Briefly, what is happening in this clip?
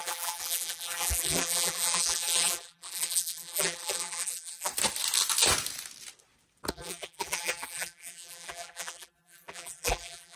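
Clear plastic wrapping being peeled and torn off by hand: irregular crinkling and crackling with a few louder sharp snaps.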